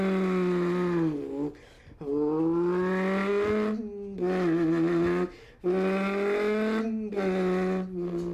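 A man imitating a Honda Civic driving off with his voice: a buzzing engine-like hum held in stretches of one to two seconds, each gliding a little in pitch and broken by short gaps, like an engine working through the gears.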